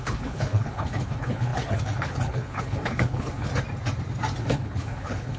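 Amusement-park toy train running along its track, heard from aboard an open carriage: a steady low rumble with frequent irregular clicks and rattles from the wheels and carriages.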